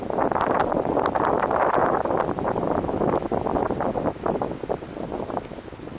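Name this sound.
wind noise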